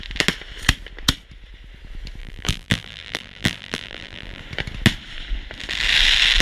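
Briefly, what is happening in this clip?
Fireworks going off: a string of sharp bangs and pops throughout.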